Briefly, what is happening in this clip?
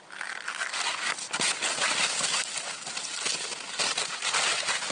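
A Bernese mountain dog biting and shaking a plastic pet cone collar, the plastic crinkling and crackling in irregular bursts.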